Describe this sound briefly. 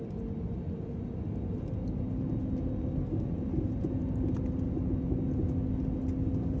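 Airbus A320neo's turbofan engines spooling up to takeoff thrust, heard inside the cabin.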